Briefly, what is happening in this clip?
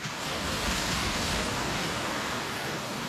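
Ocean surf breaking on the beach.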